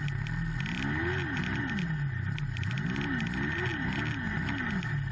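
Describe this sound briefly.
Turbocharged Yamaha snowmobile engine revving up and down over and over while riding.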